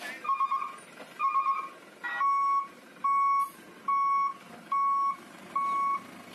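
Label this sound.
reversing alarm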